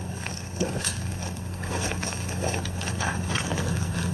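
Two sharp clicks from a pistol being handled, about a second in and again about three and a half seconds in, with a few fainter ticks, over a steady low hum.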